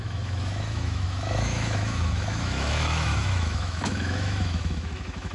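Off-road motorcycle engine running as the bike rides a muddy trail, with one sharp knock a little after three and a half seconds in; the engine sound fades near the end.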